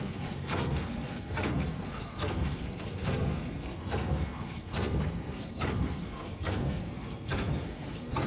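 Bubble mailer making machine running, with a steady low rumble and a sharp stroke a little more than once a second, one stroke per mailer produced.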